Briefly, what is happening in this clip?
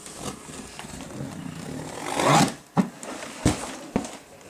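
Spyderco Endura folding knife blade scraping and slicing through a cardboard box.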